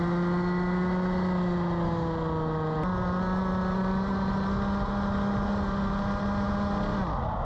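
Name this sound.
kart engine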